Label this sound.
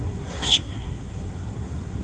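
bird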